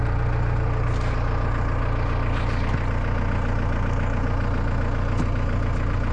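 Case 686G telehandler's diesel engine idling steadily.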